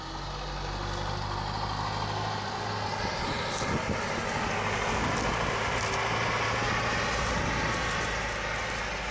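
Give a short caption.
Eight-wheeled armoured vehicle driving over grass, its engine running with a high whine that wavers up and down in pitch.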